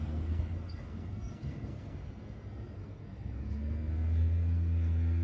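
Heavy truck traffic rumbling, with a low engine drone that grows louder about three and a half seconds in, its note rising slightly as a truck comes by.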